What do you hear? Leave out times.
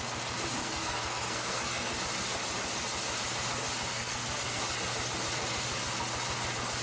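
Corn husker-sheller running, its drum spinning alongside a small tractor engine that is running steadily with a fast, even low chug.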